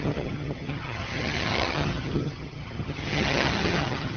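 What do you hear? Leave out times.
Small sea waves breaking and washing up a sandy beach, swelling and easing several times, with wind buffeting the microphone as a steady low rumble.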